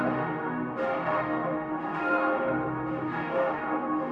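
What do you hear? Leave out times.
Full peal of five swinging church bells, cast in 1947 by the Albert Junker foundry in Brilon and tuned to D♭, E♭, F, A♭ and B♭, heard from inside the bell chamber. The clappers strike in quick, overlapping succession, and each note rings on beneath the next strike in a dense, continuous sound.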